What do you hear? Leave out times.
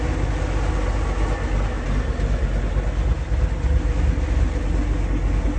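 383 cubic-inch small-block stroker V8 idling steadily with a low, even rumble.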